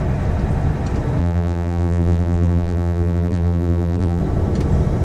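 Steady engine and road rumble inside a vehicle's cab cruising at motorway speed.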